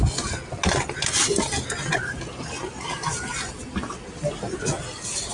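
Handling noise close to the microphone: several sharp knocks and clicks in the first two seconds, then light rustling, and one thump at the end.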